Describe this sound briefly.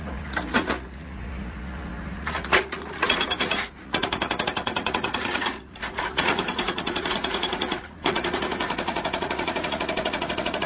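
Hammer SB 400 hydraulic rock breaker hammering rock with rapid, evenly spaced blows of its chisel.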